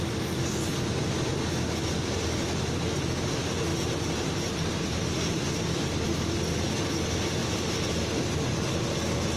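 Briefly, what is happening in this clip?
Express passenger train pulling out of a station and gathering speed, heard from an open coach door.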